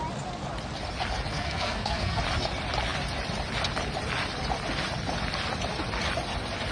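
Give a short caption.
Hooves of a column of cavalry horses walking on a gravel parade ground.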